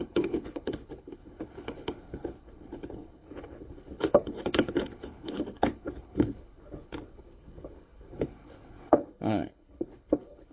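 Irregular light knocks and clicks of hand work on a wooden workbench as a nut is run onto the mounting bolt of a bench clamp from under the bench.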